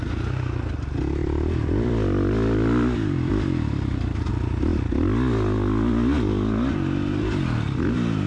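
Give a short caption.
A 450cc motocross bike's single-cylinder four-stroke engine being ridden hard on a dirt track, revving up under throttle and falling back again and again through the corners and shifts. The bike clatters over the rough ground, with a few sharp knocks from bumps.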